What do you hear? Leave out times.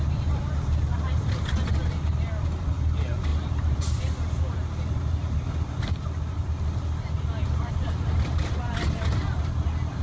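Diesel engine of a 2006 IC CE300 school bus, an International DT466E, running steadily at cruising speed, heard from inside the bus, with a low even drone and occasional sharp clicks.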